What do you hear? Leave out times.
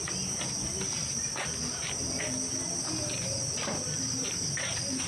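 Crickets calling in a steady high chorus, one of them in fast, even pulses, with scattered clicks and knocks from handling close by.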